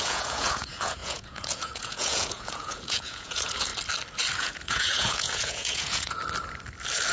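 Irregular crunching and scraping of slick, frozen grass under a person's body as he moves over it.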